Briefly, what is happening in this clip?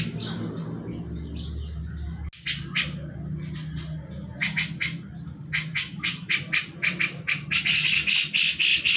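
Grey-cheeked bulbul (cucak jenggot) giving its fast chattering besetan calls: long runs of rapidly repeated high notes, broken by short pauses.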